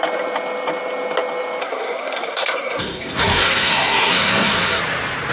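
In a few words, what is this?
oven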